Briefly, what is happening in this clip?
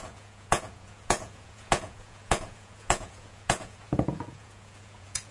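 Hand hammer forging red-hot leaf-spring steel into a parang blade on a small iron anvil block.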